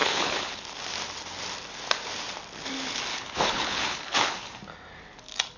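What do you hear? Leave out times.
Large plastic shopping bag rustling and crinkling as it is lifted and handled, with sharp crackles in the rustle.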